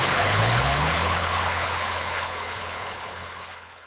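Motorcycle engine revving, its pitch rising in the first second, then running on steadily and fading out.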